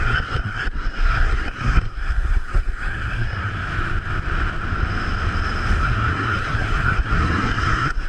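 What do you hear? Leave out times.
Steady wind rush over an action camera's microphone at skiing speed, with a heavy low rumble, mixed with the hiss of skis sliding on packed snow.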